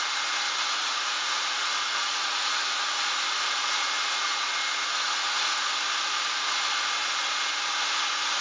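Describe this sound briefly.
Handheld hair dryer running on its high setting.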